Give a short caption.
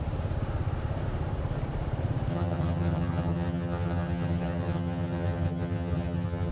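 Motorbike engines and street traffic.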